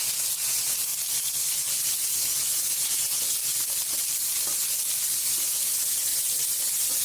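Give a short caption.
Diced fatty meat sizzling in hot oil in a non-stick wok, starting abruptly as it is tipped in onto fried garlic, and stirred with a wooden spatula.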